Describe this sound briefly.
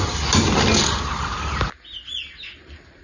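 A puri deep-frying in hot oil in a kadai, a steady sizzle with a few clicks of a wire spider strainer against the pan.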